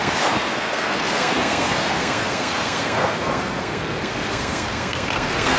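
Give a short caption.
Surf breaking steadily on a sandy beach, mixed with wind rushing over the microphone.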